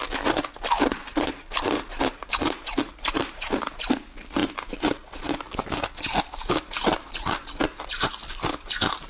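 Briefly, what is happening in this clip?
A person biting into and chewing hard, clear ice, close to a clip-on microphone.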